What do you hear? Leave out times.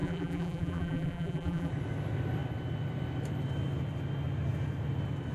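Engine-driven wood chipper running steadily, with a low engine drone and a steady high whine over it.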